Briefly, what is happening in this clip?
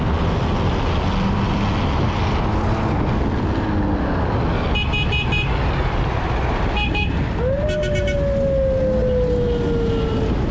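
Vehicle driving, with a dense, steady rush of engine, road and wind noise.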